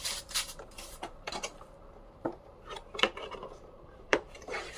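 Paper wrapping rustling as it is handled and folded, then scattered light clicks and taps as a small oval desk mirror is picked up and turned in the hands.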